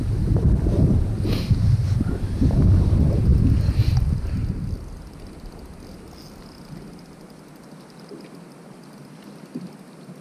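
Wind buffeting the microphone, a loud low rumble for about five seconds, then it falls away to faint wind and water noise.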